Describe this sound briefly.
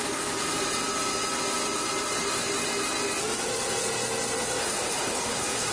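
Horizontal boring mill's facing head cutting the face of a large metal workpiece. It makes a steady, loud scraping machining noise with a few steady whining tones from the spindle and drive.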